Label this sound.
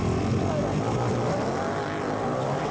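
golf cart engine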